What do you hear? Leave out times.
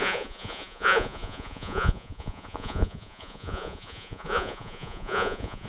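Mountain bike descending rocky singletrack at speed: tyres and frame rattle and thump over rocks, with a steady rumble of wind on the helmet camera.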